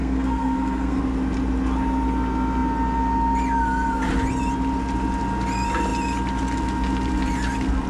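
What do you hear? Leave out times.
Menzi Muck M335 spider excavator running steadily, heard from its open cab, with the hydraulics working the boom and bucket and occasional short knocks.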